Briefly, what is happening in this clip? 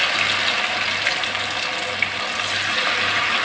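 Hot oil sizzling and crackling hard around sesame-battered cassava pieces that have just gone into a wok to deep-fry.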